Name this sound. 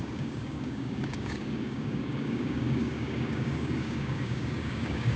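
car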